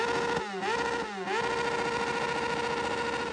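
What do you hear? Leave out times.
Suzuki GSX-R sportbike's inline-four engine revved hard.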